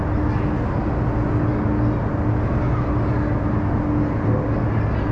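Ice resurfacer running as it drives slowly across the rink: a steady engine drone with a low hum.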